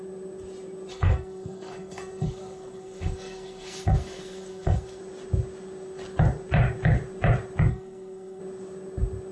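Asics Gel Kayano 25 running shoes stepping and tapping on a wooden floor: about a dozen soft thumps at an uneven pace, with a quicker run of five steps a little past the middle. A faint steady hum runs underneath.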